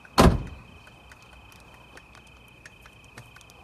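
A single loud door slam about half a second in, a door of the 1975 VW bus camper being shut, with a short ringing tail.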